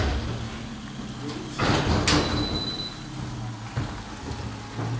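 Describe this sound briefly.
A steel shovel scrapes over asphalt several times while scooping up a spilled heap of earth, over the steady hum of an idling engine.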